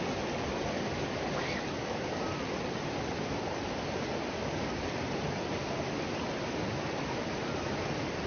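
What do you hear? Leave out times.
River rapids: white water rushing over rock ledges in a steady, unbroken rush.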